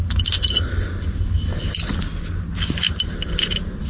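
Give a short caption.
Broken china shards clinking and scraping together, with short high ringing chinks.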